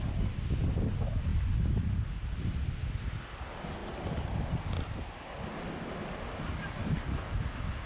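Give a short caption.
Wind buffeting the microphone in gusts over a steady rush of noise.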